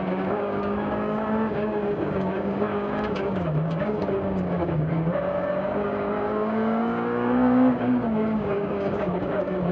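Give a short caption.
Rally car engine heard from inside the cabin, running hard at high revs.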